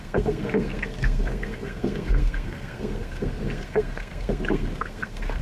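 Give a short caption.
Kayak paddle strokes on calm water.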